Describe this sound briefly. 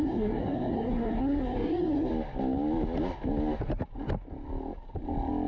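Enduro dirt bike engine heard close up from the rider's helmet, its pitch rising and falling over and over as the throttle is worked on a rocky climb, with scattered sharp knocks and clatter from the bike over the rocks.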